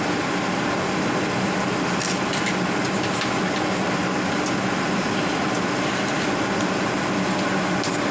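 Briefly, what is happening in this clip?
Steady in-flight cabin noise of a Boeing 777-300ER: the drone of its GE90-115B engines and the airflow past the fuselage, heard from a seat over the wing.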